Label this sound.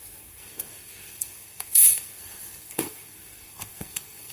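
air pistol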